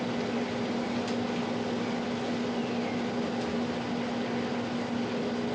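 Steady mechanical hum with a constant low tone over a faint hiss, and a few faint ticks.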